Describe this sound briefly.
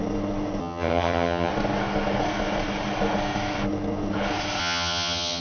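Scattered knocks and clicks of wooden parts and tools being handled.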